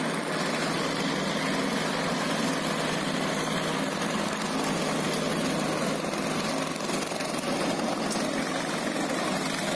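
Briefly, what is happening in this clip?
Tractor engine running steadily under load while it drives a banana plant cutter, a shredder that chops the old banana stems and leaves. The engine and the shredding blend into one continuous machine noise.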